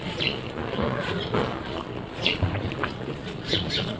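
Close-miked eating sounds of rice with dal and vegetables eaten by hand: chewing and lip smacks, with several short, high squeaky sounds.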